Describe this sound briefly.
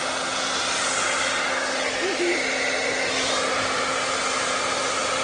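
Hand-held hair dryer running on high, blowing a steady rush of air with a steady low hum under it, its nozzle held against a bicycle frame to heat and soften a vinyl sticker.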